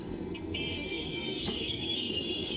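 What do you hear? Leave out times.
Street traffic noise with a buzzing vehicle horn.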